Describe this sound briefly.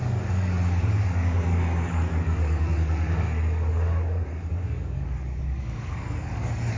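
Turbocharged diesel racing trucks running hard past the microphone, a deep engine note with a few faint high falling whistles.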